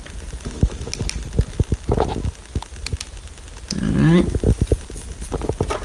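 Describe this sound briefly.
Scattered clicks and knocks of handheld two-way radios being handled and their keypad buttons pressed.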